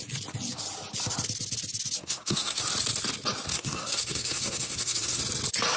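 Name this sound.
stir stick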